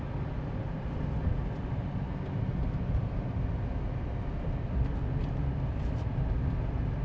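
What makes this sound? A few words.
vehicle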